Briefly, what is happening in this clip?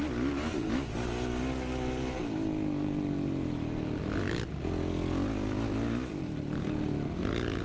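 Yamaha YFZ450R quad's single-cylinder four-stroke engine being ridden.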